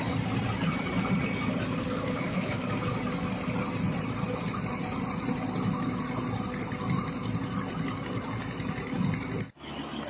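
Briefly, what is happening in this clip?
Ford 3600 tractor's three-cylinder engine running as it drives through deep mud, with a running excavator alongside.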